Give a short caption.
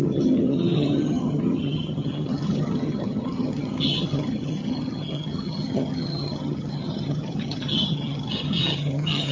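Steady low rumble of a car moving through city traffic, heard from inside the car, with faint higher tones from the surrounding traffic now and then.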